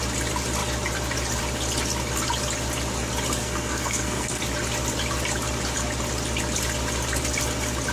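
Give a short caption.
Aquarium water trickling and bubbling from the tank's filtration and heavy aeration, with many small drips and pops over a steady low hum.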